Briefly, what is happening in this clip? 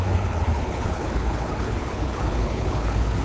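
Steady town road-traffic noise: a continuous low rumble of passing cars, with no single event standing out.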